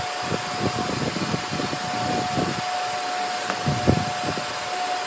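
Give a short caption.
Shop vacuum running steadily with a faint whine, its nozzle knocking now and then as it draws sanding dust off a wooden tabletop. After a sudden cut, a power tool swells up to a steady run.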